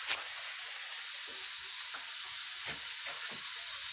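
Food frying in a large aluminium wok, a steady sizzle with a few light knocks scattered through it.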